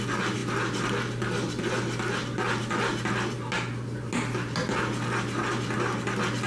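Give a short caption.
Chicken broth bubbling at a boil in a metal saucepan as beaten egg is poured in and stirred with a spoon. A few light clinks come from the spoon against the pan.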